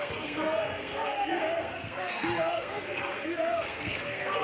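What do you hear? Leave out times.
Game sound from a youth basketball game on a hardwood gym court: the ball bouncing as it is dribbled, sneakers squeaking on the floor, and players and spectators calling out over a steady background of voices.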